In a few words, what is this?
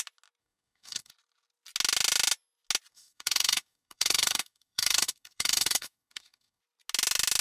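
jigsaw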